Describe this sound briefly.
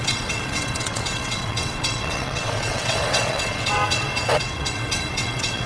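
Loram rail grinding train grinding the rails as it moves along the track: a steady low engine drone under a noisy hiss.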